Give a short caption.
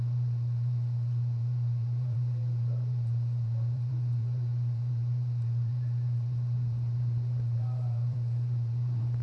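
A steady low hum.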